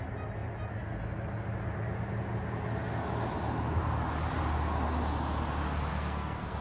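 A car driving past on the road, its tyre and engine noise swelling gradually to a peak about four and a half seconds in and then easing off.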